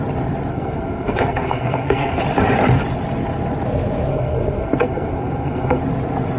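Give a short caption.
Light knocks, clicks and rustling as study things are taken out of a backpack and set down on a desk.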